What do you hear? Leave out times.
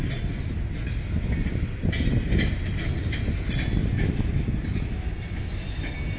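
CSX freight train cars rolling past: a steady rumble of steel wheels on rail, broken by irregular clicks and clanks as the wheels cross the joints.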